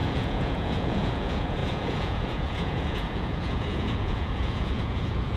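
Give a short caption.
A freight train rolls past: Norfolk Southern GP38-2 diesel locomotive moving off with a caboose and covered hopper cars in tow. Steady rumble of the cars, with wheels clicking over rail joints.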